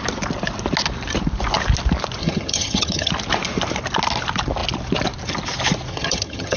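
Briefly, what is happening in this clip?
Irish wolfhounds licking and smacking their lips over Greek yogurt and shifting their feet on concrete: scattered, irregular wet clicks and smacks, a few of them sharper.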